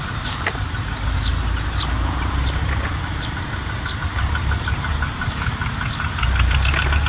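Wind buffeting the microphone as a low, uneven rumble over a rice field, with scattered short high chirps. A rapid ticking chatter starts about six seconds in.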